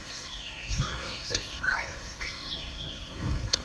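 Birds chirping and calling outdoors, short rising and falling calls throughout, with two sharp clicks, one about one and a half seconds in and one near the end.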